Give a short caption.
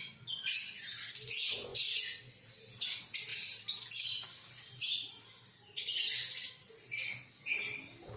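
Flock of pet lovebirds in an aviary chattering: many short, sharp, high-pitched chirps and squawks, one after another.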